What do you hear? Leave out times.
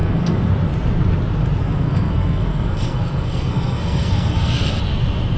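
Heavy truck running on the road.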